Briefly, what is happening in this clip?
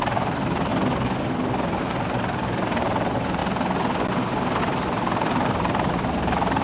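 Sikorsky CH-53E Super Stallion, a three-engine heavy-lift helicopter, hovering and landing with its rotors and turbines running loud and steady. The noise is at its loudest as it comes down.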